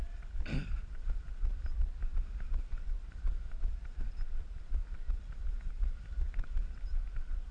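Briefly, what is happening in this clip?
A runner's strides on tarmac heard through a body-worn camera: rapid, uneven low knocking and rubbing from each footfall jolting the camera, with wind buffeting the microphone.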